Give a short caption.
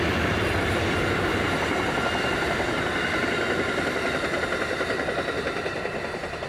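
Amtrak passenger train passing at speed behind two GE P42DC diesel locomotives.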